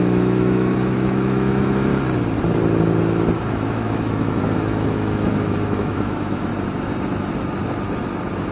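BMW R nineT's 1170 cc boxer twin running at steady revs under way. About two seconds in the engine note breaks off and briefly returns, then from about three and a half seconds it settles lower and quieter, off the throttle.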